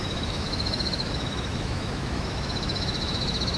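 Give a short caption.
X400 quadcopter's rotors whining high and thin, the pitch wavering and dipping and rising again as it manoeuvres in flight.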